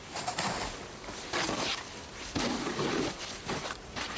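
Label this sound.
snowboard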